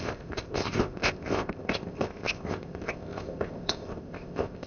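Crispy fried chicken being bitten and chewed close to the microphone: a quick, irregular string of crisp crunches, several a second.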